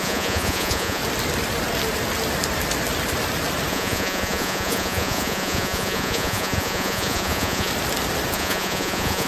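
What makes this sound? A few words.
rain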